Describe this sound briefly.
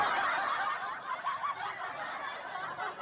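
Canned laughter from a crowd, many voices laughing together.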